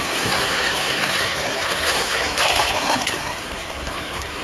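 Shallow water washing gently over gravel and shell at the shoreline, a steady wash, with a short click a little after three seconds in.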